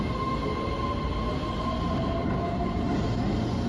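Keihan 3000 series electric train accelerating out of an underground station: a steady rumble of wheels and running gear, with a whine from its traction motors that rises in pitch about halfway through.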